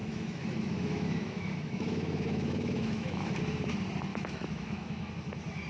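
Motorcycle engine idling, revving up briefly about two seconds in, with a couple of sharp clicks near the end.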